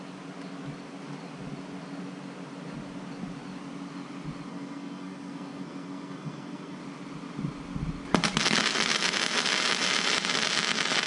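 Flux-core wire welder arc striking about seven and a half seconds in and crackling steadily for about three and a half seconds as a tack-and-bead weld is laid, then cutting off. Before the arc there is only a steady hum.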